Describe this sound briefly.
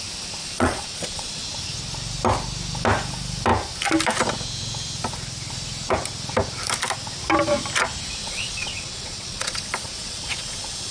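Irregular sharp knocks and taps of hand work on green bamboo: a notched bamboo post being worked and a bamboo pole knocked into place in it.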